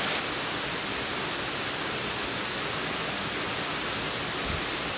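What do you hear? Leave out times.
Steady rush of river water, with no pitch or rhythm.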